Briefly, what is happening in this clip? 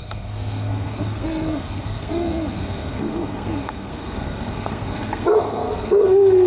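Night ambience: an owl hooting in short pairs of hoots, over a steady high chirping of crickets.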